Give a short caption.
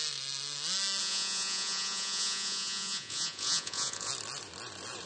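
Aeromarine H45 RC gas boat's custom-modified gas engine running flat out, a loud buzzing whine.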